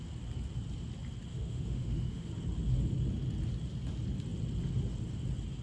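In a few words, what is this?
thunderstorm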